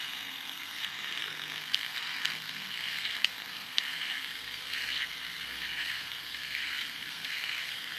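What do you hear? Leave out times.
Small battery-powered motor of a Kenner toy car running and whirring through its plastic gear train, with a few sharp clicks. The gears are stiff and loosening as it runs, which the owner puts down to grease gummed up from long disuse.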